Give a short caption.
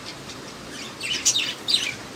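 Pet budgerigars chirping in short, high calls scattered throughout.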